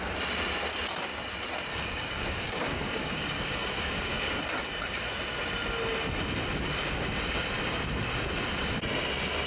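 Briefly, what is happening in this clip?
Highway traffic.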